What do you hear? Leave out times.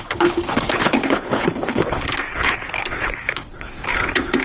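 Battle gunfire.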